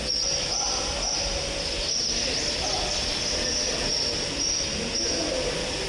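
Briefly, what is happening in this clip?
Insects chirping in a steady high chorus that swells in short, uneven pulses, with a faint steady hum underneath.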